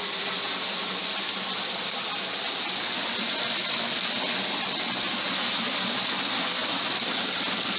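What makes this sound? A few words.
stream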